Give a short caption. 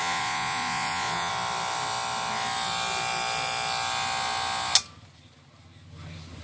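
Jinghao electric hair clipper running with a steady buzz.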